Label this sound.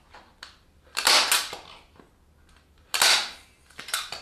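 staple gun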